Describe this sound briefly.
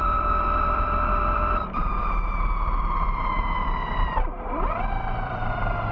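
Onboard sound of an electric RC buggy (Vaterra Glamis Uno, running on a 2S LiPo): the motor and gears whine, rising and falling in pitch again and again as the throttle is opened and eased, over the rumble of tyres on asphalt. The whine drops out briefly a few times.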